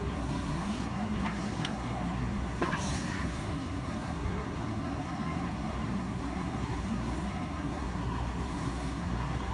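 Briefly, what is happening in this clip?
JCB 3DX backhoe loader's diesel engine running steadily under load while the backhoe bucket digs soil.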